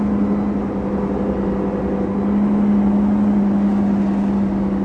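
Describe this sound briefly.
Tow boat's engine running at a steady speed under load, a constant loud drone whose pitch wavers only slightly.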